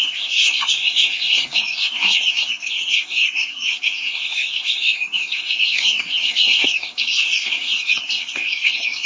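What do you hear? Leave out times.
A flock of Easter Egger chicks peeping continuously, many high chirps overlapping at once.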